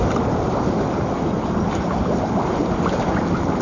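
Harbour seawater lapping and sloshing against the concrete quay and pier pillars, a steady low wash with light wind on the microphone.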